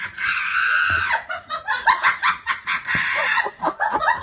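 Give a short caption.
A person laughing hard and without a break, in quick repeated pulses of laughter.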